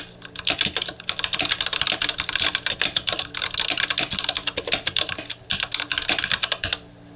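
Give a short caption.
Fast typing on a custom 60% mechanical keyboard with linear Gateron Yellow switches, PBT XDA keycaps and a wooden case.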